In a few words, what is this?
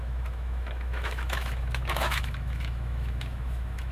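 paper sheet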